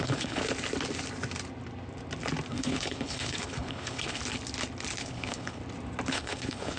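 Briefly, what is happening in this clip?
Padded plastic mailer envelope crinkling and crackling as it is handled and pressed shut.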